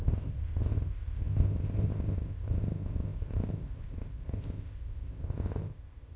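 Sightseeing boat's engine running with a steady low drone, with uneven whooshing surges over it. About five and a half seconds in, the engine is throttled back and the sound drops away sharply.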